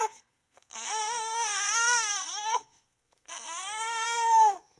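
Baby crying: the end of one cry, then two long wails, each rising and falling in pitch, with short breaths between them.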